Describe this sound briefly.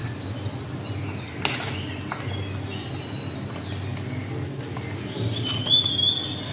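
Birds chirping faintly now and then in short high calls, over a low steady hum, with three sharp clicks spread through.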